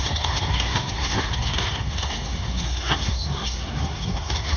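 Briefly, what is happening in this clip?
Irregular rustling footfalls through tall meadow grass, over a steady low rumble of wind on the microphone.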